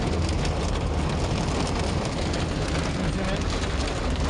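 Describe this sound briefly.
Dime- to nickel-size hail and heavy rain pelting a car's roof and windshield, heard from inside the cabin as a dense, steady clatter of countless small impacts. A steady low rumble runs underneath.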